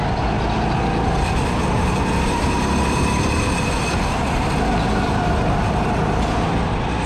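Go-kart engine running at speed, heard from on board, its pitch rising and falling as the kart speeds up and slows.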